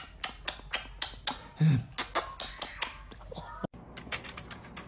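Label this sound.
kissing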